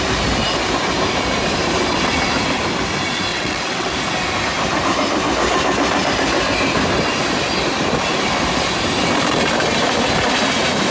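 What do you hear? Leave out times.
Freight train tank cars rolling past, steel wheels clicking and rumbling on the rails in a steady rhythm. The noise swells and eases several times as the cars go by.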